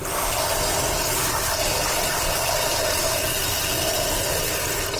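Water running from a kitchen tap into a ceramic pot of meat and vegetables, filling it. A steady rush that starts just after the beginning and stops shortly before the end.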